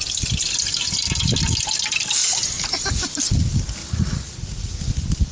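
Hands scooping thick, wet masala marinade out of a bowl and dropping it onto prawns in a banana-leaf-lined hollow watermelon: irregular wet scraping and squelching, with scattered small clicks and soft thumps.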